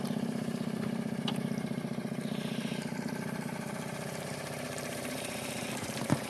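Small Suzuki outboard motor idling with a steady, fast pulsing hum. A single sharp knock sounds near the end.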